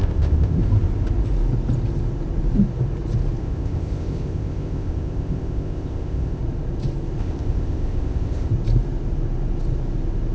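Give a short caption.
Car engine and road noise heard from inside the cabin.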